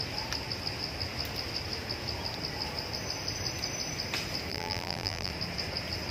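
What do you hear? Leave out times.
Forest ambience dominated by a steady, high, finely pulsed insect trill, with a low background rumble and a few faint bird chirps.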